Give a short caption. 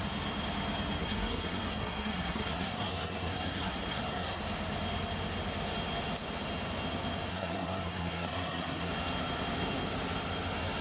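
Union Pacific intermodal train's diesel locomotives passing, their engines running with a steady low drone along with wheel noise.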